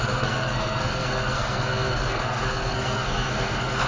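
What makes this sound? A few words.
machine hum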